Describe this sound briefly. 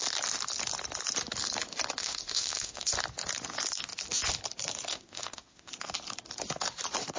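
Foil trading-card pack wrapper being torn open and crinkled by hand.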